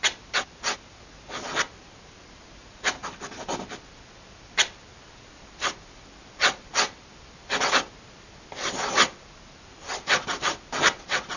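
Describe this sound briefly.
A paintbrush stroking across a wall: a string of short, dry rubbing strokes at an uneven pace, some coming in quick runs of three or four.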